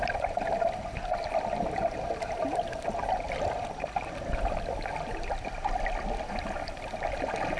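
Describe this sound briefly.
Underwater ambience picked up by a submerged camera in the sea: a steady watery wash with many scattered faint clicks and crackles.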